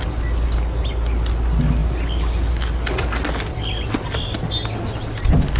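Wind rumbling on the microphone with scattered clicks and rustles of a light line being laced around a wooden boom and pulled through a sail. A few short bird chirps come in the middle, and a louder burst of rope and handling rustle comes near the end.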